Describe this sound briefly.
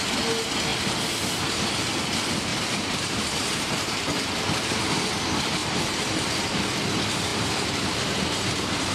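Freight train of empty flat wagons rolling steadily past behind a Class 66 diesel locomotive, steel wheels clattering over the rail joints.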